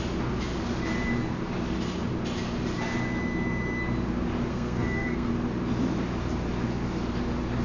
Sound effects > Objects / House appliances
Recording of the local laundromat as people wash clothes and dry them in washers and dryers. some scuffels, rummaging through clothes , vents, ticking, beeping, machines, and distant bangs and thuds. Money machine dispensing change in background. Recorded with Tascam DR-05 field recorder and processed lightly with Reaper.